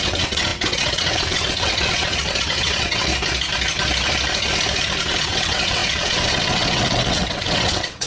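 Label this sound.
car engine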